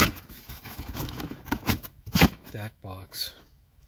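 Cardboard boxes being handled and shifted by hand: a few knocks and scrapes of cardboard, the loudest just after the start and about halfway through, then quieter near the end.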